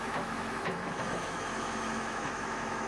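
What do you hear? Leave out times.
Backhoe loader's diesel engine running steadily at a constant pitch while its hydraulic arm and bucket are moved, with a few scattered light knocks.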